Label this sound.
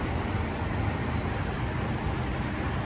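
traffic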